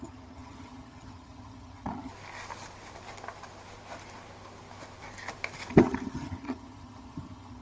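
Close handling noises from leafing through an old, stained paper typewriter manual: short rustles of paper and light clicks and knocks, with one sharper knock about six seconds in.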